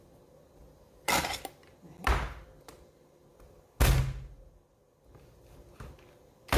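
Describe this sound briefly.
Screwdriver being jabbed down into the top of a small cylindrical coin bank to force it open.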